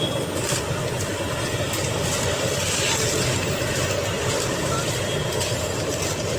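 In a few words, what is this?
traffic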